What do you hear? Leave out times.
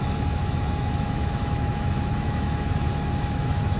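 Combine harvester running steadily while cutting soybeans: a muffled, low engine and machinery drone as heard from inside the cab.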